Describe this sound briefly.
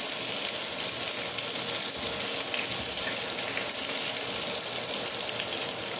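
Flour-coated chicken pieces shallow-frying in oil in a frying pan: a steady sizzle, with a few faint clicks here and there.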